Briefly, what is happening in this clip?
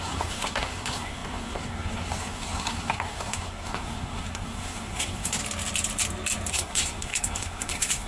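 Small plastic toy meat grinder being handled and worked with marshmallow candies inside: irregular light clicks, taps and rattles of hard plastic over a faint steady hum.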